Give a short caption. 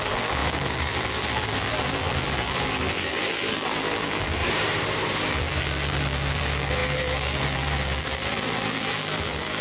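RC drift cars sliding around a polished indoor track, their hard plastic tyres hissing on the floor.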